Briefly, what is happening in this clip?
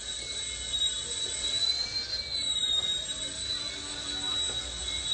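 XK K127 RC helicopter in flight, its small electric main and tail motors giving a steady high-pitched whine that wavers slightly now and then.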